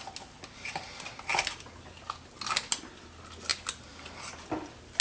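Chicken shears snipping through a raw whole chicken along its backbone to spatchcock it: a string of short, sharp, irregularly spaced cuts.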